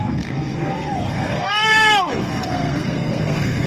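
Motocross dirt bike engines running as a steady rumble. About halfway through, one loud, high whoop rises and then falls.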